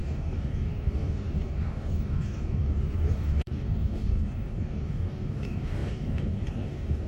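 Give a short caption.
Steady low rumble of road and engine noise inside a vehicle cruising on a highway.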